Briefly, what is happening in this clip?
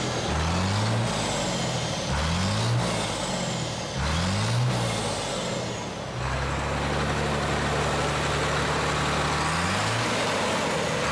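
Ford 7.8L turbocharged inline-six diesel truck engine running and being revved.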